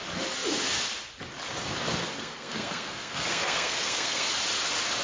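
Steady rushing air noise from the blower fan that inflates an inflatable paint booth.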